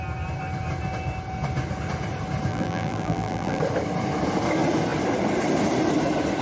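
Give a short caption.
KRL commuter electric train passing close by.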